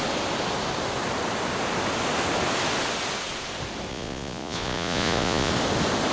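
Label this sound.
sea waves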